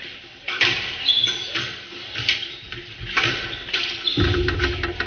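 Squash rally: the ball is struck by rackets and cracks off the court walls about every half second to second, with shoes squeaking on the wooden floor. A low rumble with rapid clicking comes in near the end.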